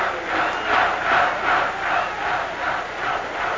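Stadium crowd cheering and shouting, a steady mass of voices.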